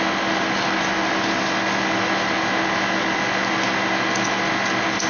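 Steady room tone: an even hiss with a faint low hum. A few light clicks near the end as the power supply's bundle of wires and plastic connectors is handled.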